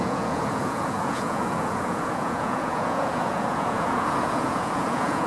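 Honey bee swarm in flight, thousands of bees making a steady, dense hum as the swarm moves into a top-bar hive.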